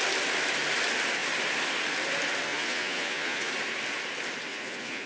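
Congregation applauding: a dense, even clatter of many hands that slowly dies down toward the end.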